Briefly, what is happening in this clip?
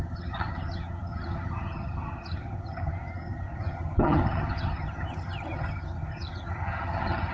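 Concrete silo demolition.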